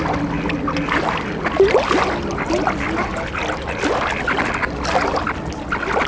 berlin: greenwichpromenade - the city, the country & me: children feeding ducks and swans
the city, the country & me: march 19, 2011
19 March, 16:41